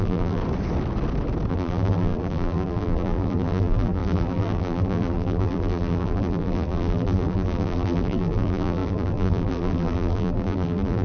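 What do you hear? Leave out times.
Steady wind rushing over the microphone of a motorcycle riding at speed, with engine and road noise beneath it.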